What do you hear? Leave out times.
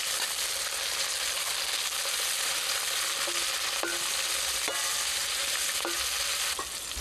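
Onion, garlic and tomato frying in oil in an aluminium wok, sizzling, with a metal spatula scraping and clinking on the pan.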